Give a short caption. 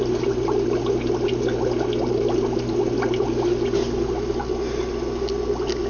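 Steady bubbling and gurgling of air rising through aquarium sponge filters' lift tubes, with small pops scattered through it and a faint low hum underneath.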